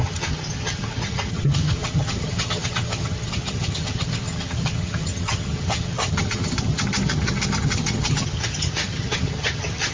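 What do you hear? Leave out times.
A person chewing crispy fried vegetables and fresh herb leaves close to the microphone: faint, scattered crunches and mouth clicks.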